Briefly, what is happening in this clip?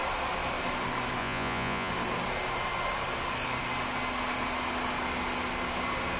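Blade CX2 coaxial micro RC helicopter in flight. Its small electric motors give a steady high whine, and the rotor hum below it rises and falls as the throttle changes.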